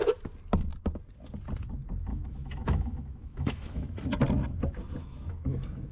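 A string of irregular knocks and thumps, the loudest about a second in, from a Onewheel electric board and camera gear being handled as the rider steps off and the board tips down onto its nose pad on pavement.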